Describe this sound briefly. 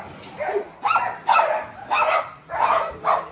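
A group of dogs barking and yipping at once, short barks overlapping one another without a break.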